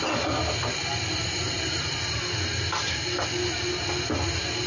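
A sharp click at the start, then a few scattered light ticks over a low steady hum.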